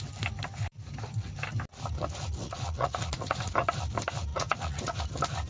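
Cumin seeds being ground on a shil-nora, a flat stone grinding slab worked with a stone roller: quick, repeated rubbing and scraping strokes of stone on stone. There are two short breaks early on before the strokes run steadily.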